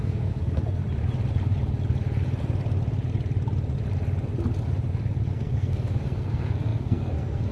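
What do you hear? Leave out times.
Wind buffeting the microphone in a steady low rumble, over small waves lapping in shallow sea water.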